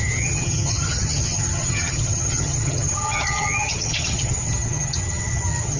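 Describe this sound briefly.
Crickets trilling in one steady high-pitched drone.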